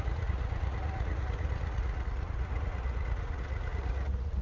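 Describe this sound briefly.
Steady low rumble of a narrowboat's diesel engine running.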